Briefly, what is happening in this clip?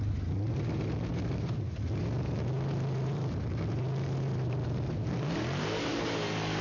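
Ford sand drag truck's engine revving up and down several times.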